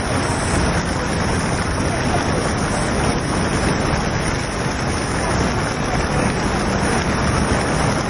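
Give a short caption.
Fountain jet streaming steadily into its pool, a continuous splashing of falling water.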